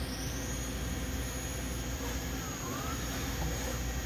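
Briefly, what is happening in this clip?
Doosan Lynx 220G Super CNC gang-tool lathe running a program, its spindle turning at about 2,800 rpm: a steady machine hum under a high-pitched whine.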